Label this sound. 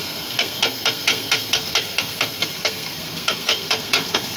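spatula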